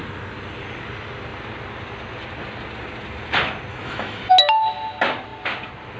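Car carrier truck running steadily, with a few sharp metal knocks; the loudest, about two-thirds of the way in, rings briefly like struck steel.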